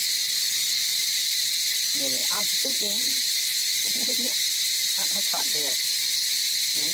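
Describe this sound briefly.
Steady, high-pitched chorus of insects droning without a break.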